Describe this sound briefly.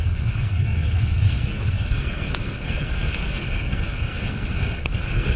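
Wind buffeting the microphone over water rushing and lapping along the hull of a small sailboat under way, with a few sharp clicks or knocks.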